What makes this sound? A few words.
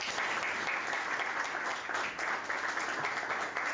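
audience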